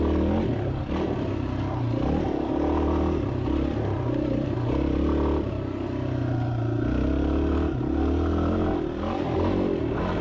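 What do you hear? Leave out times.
2019 Yamaha XT250's air-cooled single-cylinder four-stroke engine running on a dirt trail ride, its note rising and falling with the throttle.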